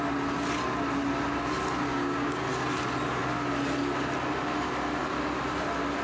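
Diesel engine of a tandem double-drum road roller running steadily as it rolls over freshly laid asphalt, with a fast, even low pulsing under the engine note.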